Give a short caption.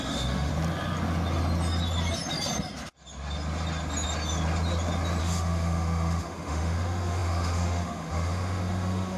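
Heavy diesel earthmoving machine running under load, its low engine note dipping and breaking off several times.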